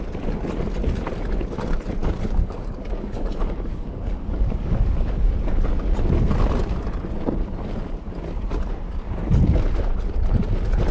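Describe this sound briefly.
Wind buffeting a GoPro Hero 10's microphone while riding a bike.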